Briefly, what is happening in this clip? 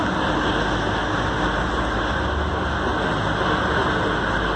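Train running along the track, a steady rolling rumble and noise heard from inside the front of the car.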